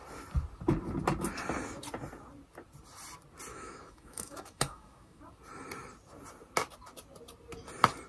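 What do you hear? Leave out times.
Hoodie fabric being torn apart by hand in several irregular ripping pulls, with cloth rustling and handling in between.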